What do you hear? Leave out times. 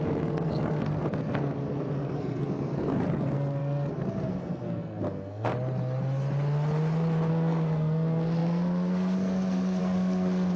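Snowmobile engine running at speed.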